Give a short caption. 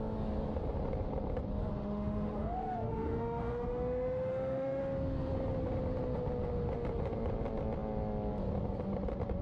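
Vehicle engines on the move: a steady engine drone that drifts slowly in pitch, with superbike engines revving up and down alongside a few times.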